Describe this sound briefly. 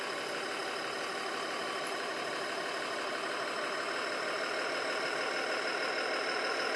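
Radio-controlled bulldozer running as it pushes stone dust: a steady mechanical whine with several pitched tones.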